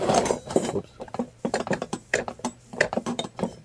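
Handling noise close to the microphone: a quick run of light clicks, knocks and small clinks as the camera is bumped and set back up beside the brass fan parts.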